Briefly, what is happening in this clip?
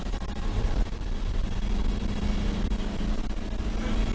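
Toyota HiAce Commuter van's engine and tyre noise heard from inside the cabin while driving along a road, a steady low drone with no sudden changes.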